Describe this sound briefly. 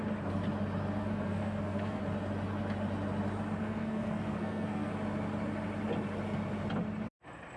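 JCB backhoe loader's diesel engine running steadily at working revs while the backhoe digs, with a few faint knocks.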